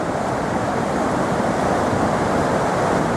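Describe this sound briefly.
River water rushing over a rocky bed, a steady loud wash of water noise.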